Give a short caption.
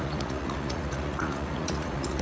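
A person chewing food close to the microphone, with faint scattered mouth clicks over a low, steady hum.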